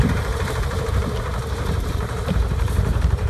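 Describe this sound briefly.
Air-cooled diesel engine of a small Soviet wheeled tractor running steadily under load while it pulls a finger-wheel hay rake.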